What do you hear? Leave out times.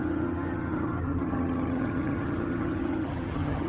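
Off-road vehicle engine running hard along a dirt track, its pitch rising and falling with the throttle and dropping briefly several times as the rider eases off or shifts.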